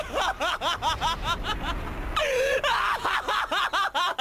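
A young man's laughter: rapid 'ha-ha-ha' syllables, about six a second, each rising and falling in pitch. It breaks off briefly about two seconds in, then starts again.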